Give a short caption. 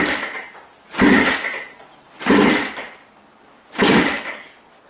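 Kawasaki KDX200 two-stroke single-cylinder dirt bike being kick-started.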